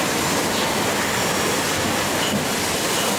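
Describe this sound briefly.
Steady noise of an automated motor stator production line running: a dense hiss and clatter of machinery with faint scattered clicks and brief tones.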